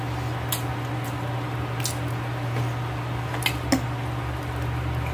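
Close-up wet chewing and mouth sounds of someone eating soft boiled vegetables, with several sharp clicks of a metal fork against a plate, the loudest a little past the middle. A steady low hum runs underneath.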